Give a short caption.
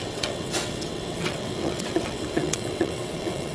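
Irregular small clicks and taps of a plastic-and-brass solenoid water valve and its tube fitting being handled and worked with pliers, over a steady background hum.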